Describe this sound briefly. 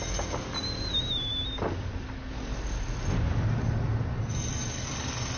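Train passing: a loud, steady rumbling noise.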